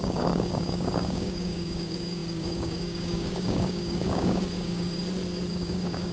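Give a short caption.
Tricopter's electric motors and propellers humming steadily in flight, heard from the onboard camera.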